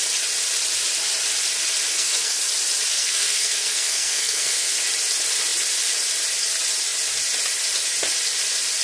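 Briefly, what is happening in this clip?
Pieces of meat sizzling steadily as they fry in pans on a stove.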